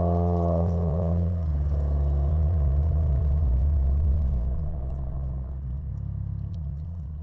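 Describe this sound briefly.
Exhaust of a 2016 Subaru WRX's turbocharged flat-four, picked up close to the tailpipe while driving.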